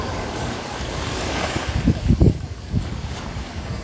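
Small waves washing up on a sandy beach, one wash swelling about one and a half seconds in. Wind buffets the microphone in low thumps just after it, the loudest moment.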